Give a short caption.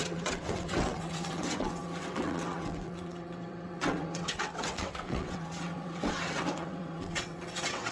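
Ludong hydraulic scrap metal shear at work.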